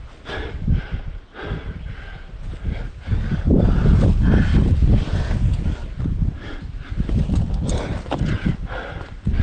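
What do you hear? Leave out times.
Rubbing, scraping and irregular knocks and clicks from a climber's hands, shoes and gear against the granite, picked up by a helmet-mounted camera, over a low rumble that rises and falls.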